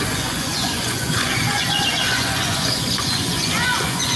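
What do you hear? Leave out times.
A steady background hiss with many short, high chirps scattered throughout and light, sharp clicks while a kitten eats from a china plate.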